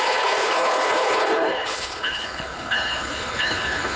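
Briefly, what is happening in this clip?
EMD SD70M diesel locomotive's multi-chime air horn sounding a series of blasts.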